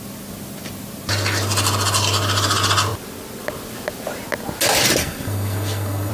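A manual toothbrush scrubbing teeth, a soft scratchy brushing for a couple of seconds over a faint low hum. Then a few small clicks and one louder clack from a pop-up toaster's lever mechanism.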